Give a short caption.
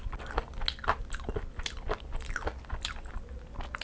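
Close-miked mukbang eating sounds: a person chewing mouthfuls of gravy-soaked chicken curry eaten by hand. Irregular wet clicks and smacks of the mouth and fingers run throughout, over a steady low hum.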